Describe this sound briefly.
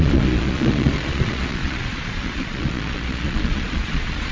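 Thunderstorm.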